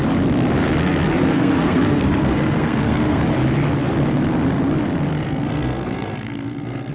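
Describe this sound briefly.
A pack of motocross dirt bikes racing, many engines revving up and down together.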